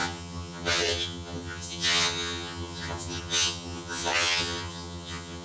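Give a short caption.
A person chewing a mouthful of spicy instant noodles.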